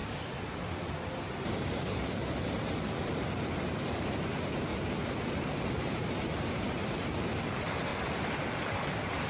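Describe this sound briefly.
Whitewater cascade of a forest stream rushing over boulders: a steady, loud rush of water.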